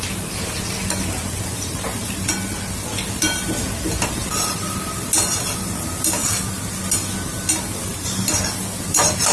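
Gulab jamuns deep-frying in oil in a kadai with a steady sizzle, the oil over medium-low heat. A slotted spoon moves through the oil, splashing it over the dumplings and clicking against the pan now and then, with several clicks close together near the end.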